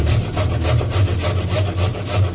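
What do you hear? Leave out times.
Peeled carrot being coarsely grated on a stainless-steel box grater.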